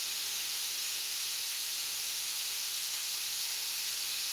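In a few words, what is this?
hiss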